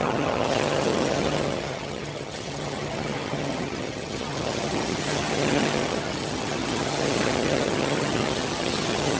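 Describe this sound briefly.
Ocean waves breaking and rushing, the surf noise swelling and fading, with wind buffeting the microphone.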